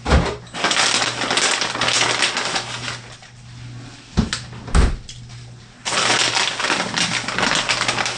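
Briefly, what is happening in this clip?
Plastic bag of shredded mozzarella crinkling in several bursts as the cheese is shaken out over a pizza, with a couple of sharp taps in between.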